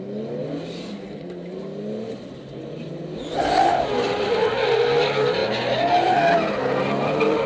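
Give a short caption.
Nissan S15 Silvia's 2JZ-GTE turbocharged straight-six revving up and down hard through a drift, heard from inside the cabin.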